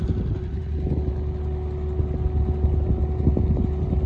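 Inboard diesel engine of a Horizon 1 river cruiser running steadily under way, a low rumble with a steady hum, with wind crackling and buffeting on the microphone.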